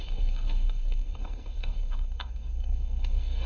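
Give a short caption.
Light clicks and ticks of small model locomotive parts being handled and set down in a plastic parts tray.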